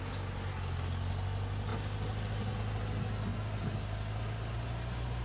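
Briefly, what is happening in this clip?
Heavily loaded Hoa Mai logging truck's diesel engine running under load as the truck creeps through mud.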